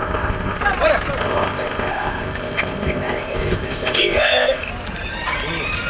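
People's voices in the background over a steady low rumble, with one loud, drawn-out call that rises and falls in pitch about four seconds in.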